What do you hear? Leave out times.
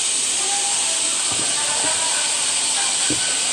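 Steady high-pitched drone of a summer cicada chorus, with faint short calls scattered through it and a few soft knocks.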